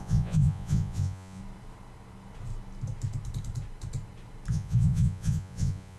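Typing on a computer keyboard: a run of keystrokes near the start, a sparser stretch, then another run about five seconds in.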